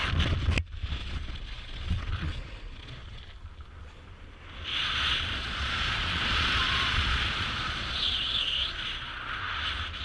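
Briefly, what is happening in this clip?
Strong steady wind rushing over a wingsuit flyer's helmet camera at flight speed.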